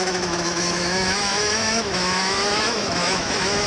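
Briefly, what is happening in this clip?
A TM K8 125cc two-stroke KZ shifter kart engine at racing revs, heard onboard. Its pitch climbs on the straights and drops into the corners, over and over through the lap.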